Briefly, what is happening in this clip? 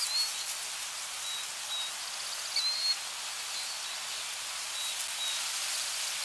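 Outdoor ambience.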